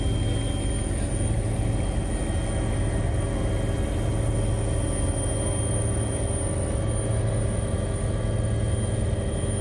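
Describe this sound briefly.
Helicopter cabin noise in flight: the engine and rotor drone steadily and loudly, with a thin high whine over the top.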